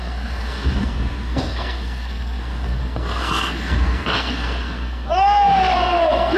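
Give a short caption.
Ice hockey play heard from the goal: skate blades scraping the ice, stick and puck knocks, and players shouting.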